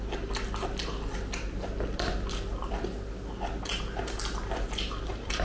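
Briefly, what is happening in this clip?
Close-up chewing and biting of ripe jackfruit flesh, with many short wet mouth clicks and smacks spread irregularly throughout. A steady low hum runs underneath.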